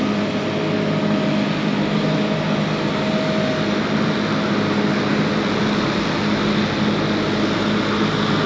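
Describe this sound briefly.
Engine of a Bergmann Roll-Packer RPM 7700 mobile waste compactor running steadily with a low hum, growing gradually louder as the machine drives up alongside a container.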